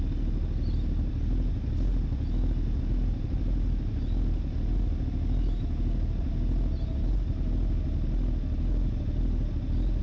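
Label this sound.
engine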